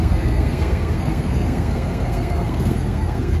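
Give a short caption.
Steady low engine rumble with general harbour noise around a docked ferry.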